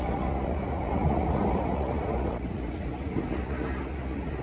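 Commuter train running, heard from inside the carriage: a steady, loud low rumble of the car on the rails.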